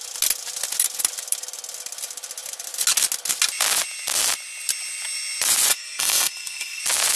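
Wire-feed welder arc crackling on steel tube in several short tack-weld bursts, then a longer run beginning about a second before the end. A few sharp metal clicks and clanks come earlier, as the work is handled.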